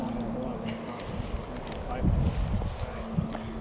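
Wind buffeting the microphone, gustier from about halfway through, over a steady low hum.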